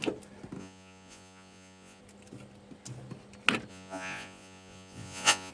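Hand-work noises as an oil drain hose is pushed onto the vacuum pump at the back of a diesel alternator: three sharp clicks, about a third of a second, a little under four seconds and five and a half seconds in, with fainter scuffs between, over a faint steady hum.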